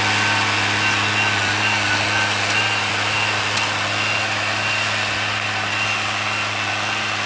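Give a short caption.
Tractor engine running steadily under load as it pulls a disc plough through soil. It grows slowly quieter as the tractor moves away.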